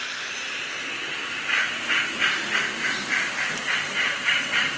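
Model steam locomotive's sound decoder chuffing at about three beats a second, starting about one and a half seconds in after a fading hiss.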